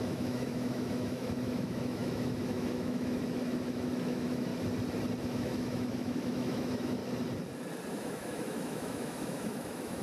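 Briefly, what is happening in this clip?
Cabin noise of a Cessna TU206G in flight: its turbocharged piston engine and propeller make a loud, steady drone.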